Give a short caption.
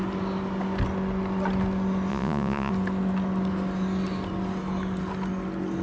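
Electric trolling motor on a bass boat running with a steady, even-pitched hum, with a few short sharp clicks here and there.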